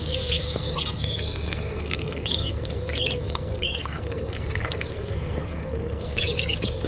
Atlantic Pond, Ballintemple, Cork, Ireland - Ducklings Feeding
A mother duck bringing her nine ducklings to feed in a small muddy puddle in the grass on the edge of the pond. The ducklings are very quiet at the start of the recording as I wanted to keep the sense of them approaching, but by the middle they're right up next to the microphone. I'd seen them use this puddle the previous day so in the morning I left my microphone there and waited for them to come along. Their cheeps, wing splashes, beak snaps and bloops, and the sounds the mother uses to talk to her chicks are all amazing. While they were feeding two hooded crows flew over (to try and catch a duckling for breakfast). Mother duck chased them away, and you can hear me running across to scare the crows too. Recorded with a Zoom H1.